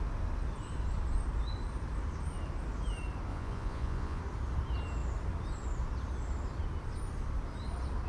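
Outdoor ambience: small birds chirping now and then, short high calls scattered through, over a steady low rumble.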